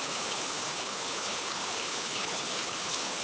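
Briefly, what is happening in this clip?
Steady rainfall: an even hiss with many fine drop ticks, no change in strength.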